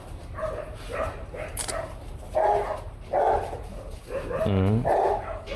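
Vietnamese H'mong bobtail dogs barking in play, several loud barks from about two and a half seconds in, with one drawn-out cry about four and a half seconds in that falls steeply in pitch.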